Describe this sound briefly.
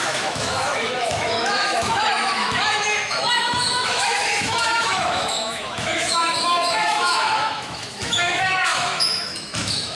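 A basketball being dribbled and bounced on a hardwood gym floor during live play, mixed with many voices of players and spectators calling out and chattering in the hall.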